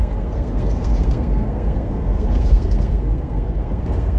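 Steady low rumble of a car driving along a suburban street, heard from inside the cabin: road and engine noise with no sudden events.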